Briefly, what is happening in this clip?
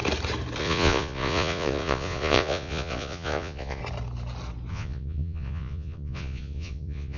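Crumpled glossy paper crinkling as it is laid on a painting and pressed down by hand.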